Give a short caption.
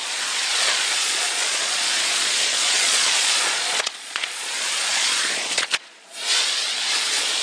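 Fireworks burning with a steady hissing, crackling spray.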